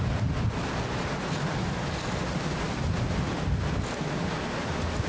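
Wind buffeting the camcorder's microphone: a steady rushing noise with a heavy low rumble.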